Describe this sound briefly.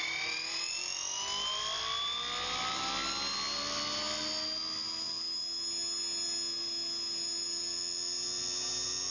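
Radio-controlled helicopter's motor and rotor spooling up.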